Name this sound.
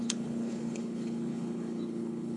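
motor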